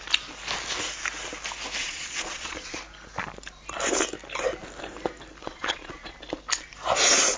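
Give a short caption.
Close-up sound of a person eating thick noodles with chopsticks.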